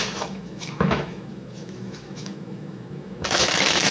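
A tarot deck being shuffled by hand, in short bursts: one at the start, another about a second in, then a longer, louder run of shuffling near the end.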